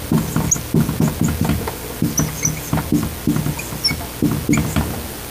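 Dry-erase marker writing on a whiteboard: a quick run of short strokes, two or three a second, that stops about four and a half seconds in.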